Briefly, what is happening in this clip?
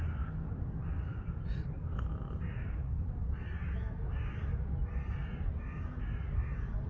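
Crows cawing over and over, a long series of short, harsh caws, over a low rumble.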